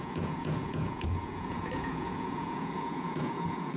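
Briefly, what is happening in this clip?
Gas torch hissing steadily as it heats a copper water pipe, broken by five short runs of quick, sharp metal taps.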